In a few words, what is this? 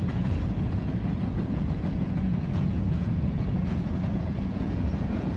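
freight train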